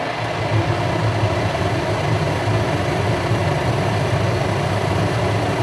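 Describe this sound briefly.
Gas furnace running steadily with its draft inducer fan.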